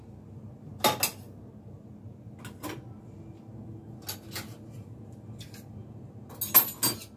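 Ceramic bowls and ceramic soup spoons clinking against each other and the dishwasher's wire racks as they are loaded: a string of short, sharp clinks every second or two, with the loudest cluster near the end.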